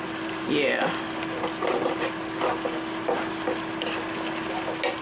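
Wooden spatula stirring and knocking in a nonstick skillet of browning ground crumbles in tomato sauce, with a light sizzle from the pan; a handful of sharp taps spaced a second or so apart.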